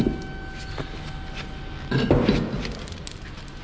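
Metal clinks and knocks as a lorry wheel that has just been taken off is handled: a short knock near the start and a louder clunk about halfway. A steady low hum runs underneath.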